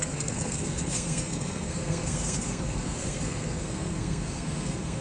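Steady cabin noise inside an airliner: a constant low hum with a fainter airy hiss over it.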